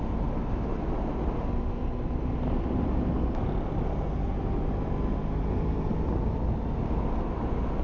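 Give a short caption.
2024 Yamaha MT-25's 250 cc parallel-twin engine under way, the revs rising and falling through a run of corners.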